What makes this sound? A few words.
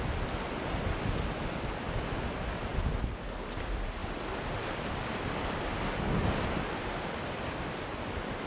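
whitewater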